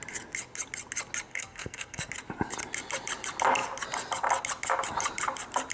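A metal spoon stirring and scraping around a bowl, mixing mayonnaise into melted butter to make a smooth sauce base: a quick, even run of light clinks, about five or six a second, growing louder a little past halfway.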